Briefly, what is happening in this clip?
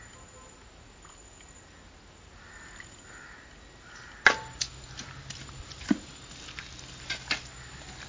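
Wet mud being dug out and slapped down by hand, packed into a hole in a pond bank, giving a string of sharp slaps and wet thuds.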